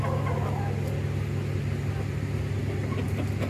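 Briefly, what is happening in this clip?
Aseel chickens clucking now and then over a steady low hum.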